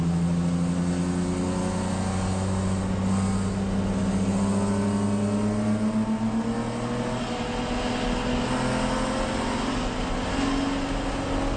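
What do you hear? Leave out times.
Race car engine heard from inside the cabin, pulling in third gear with its pitch climbing slowly.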